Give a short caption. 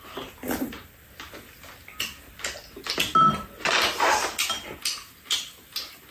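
Spoons and chopsticks clinking and scraping against ceramic bowls during a meal. Scattered light ticks are broken by four louder ringing clinks.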